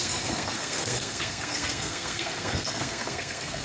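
Yeast doughnut dough frying in hot oil in a pan: a steady crackling sizzle.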